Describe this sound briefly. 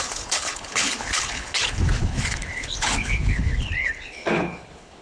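A long-handled scraper rakes and knocks through hot coals in a clay tandoor, a quick run of scrapes and clicks.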